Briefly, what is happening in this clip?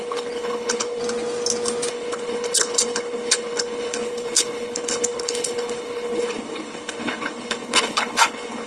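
Irregular sharp metallic clicks and clinks of parts and tools being handled on a carbureted V8 engine.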